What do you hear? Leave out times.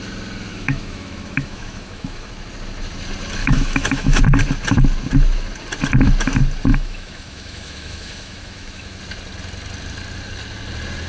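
BMW R1150GS Adventure motorcycle riding a rough dirt track.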